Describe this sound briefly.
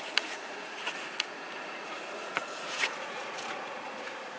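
Camera handling noise.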